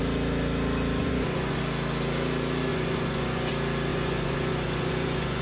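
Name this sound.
lawn mower engine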